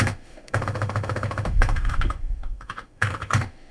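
Typing on a computer keyboard: a quick run of keystrokes, then a few separate key presses in the second half.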